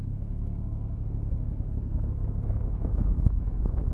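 Supercharged Kubota D722 three-cylinder diesel engine running as the car pulls away at walking pace, heard from inside the cabin; the low engine rumble grows louder toward the end.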